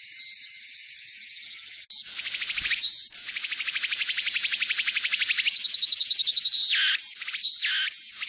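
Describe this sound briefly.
A cicada singing close by.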